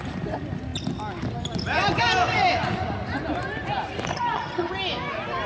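Basketball game sounds on a hardwood court: distant voices calling out, and one sharp bounce of the ball about four seconds in.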